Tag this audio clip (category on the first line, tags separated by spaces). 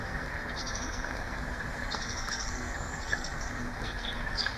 Soundscapes > Nature
phenological-recording raspberry-pi